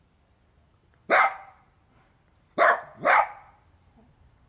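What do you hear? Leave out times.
A dog barking: short, sharp single barks and quick pairs with silent gaps between, about seventeen in all.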